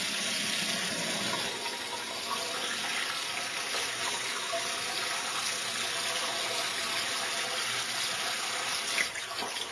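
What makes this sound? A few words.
running water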